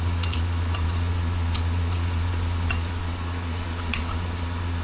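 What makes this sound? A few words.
spoon and bowl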